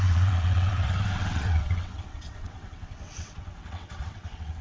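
Motorcycle engine running as the bike pulls away, its low, pulsing rumble dropping off sharply about two seconds in and then carrying on faintly as it rides into the distance.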